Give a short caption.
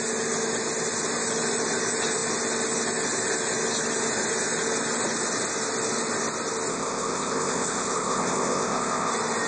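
A steady mechanical hum with a constant hiss, and a few faint clicks.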